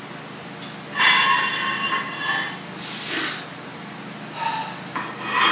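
Steel scraping and clinking in two bouts as a pry bar and steel plates are worked under the base of a milling machine, with a short hiss between them.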